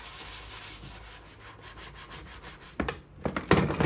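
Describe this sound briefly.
A Smith-Corona typewriter cover panel being rubbed and scrubbed clean by gloved hands with a wet cloth: spells of quick back-and-forth rubbing strokes.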